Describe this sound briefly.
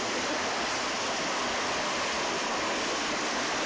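A steady, loud rushing noise with no breaks: wind and road noise of travel at speed.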